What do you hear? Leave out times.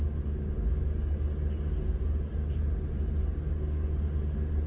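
Steady low rumble of a car on the move: road and engine noise, unchanging throughout.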